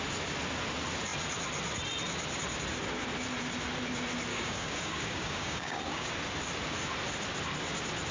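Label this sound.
pencil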